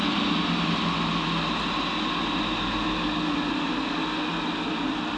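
Monarch 10EE lathe running, a steady machine hum with a constant whine over it.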